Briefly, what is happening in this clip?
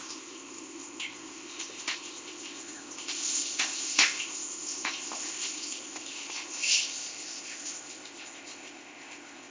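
Slit green chillies sizzling in hot oil in a nonstick frying pan.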